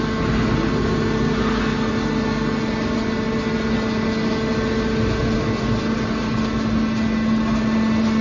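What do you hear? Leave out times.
Steady hum of a hydraulic scrap metal baler's power unit running idle, a constant low tone with no strokes or changes.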